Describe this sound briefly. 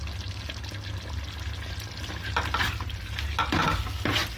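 Spiced chicken gravy sizzling in an aluminium pot, with a steady low hum underneath.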